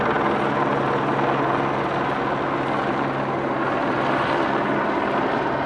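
Helicopter running steadily, a continuous drone with no sudden events.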